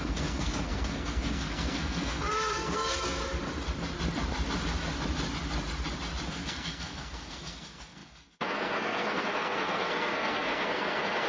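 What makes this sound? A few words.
toy train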